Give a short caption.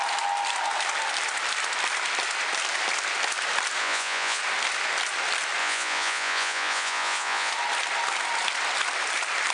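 Theatre audience applauding steadily, a dense wash of many hands clapping.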